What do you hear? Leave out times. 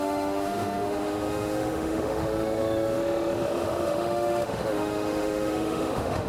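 Motorized bicycle's small petrol engine running hard at high revs.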